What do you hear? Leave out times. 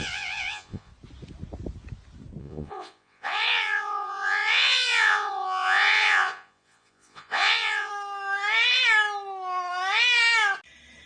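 A cat meowing over and over.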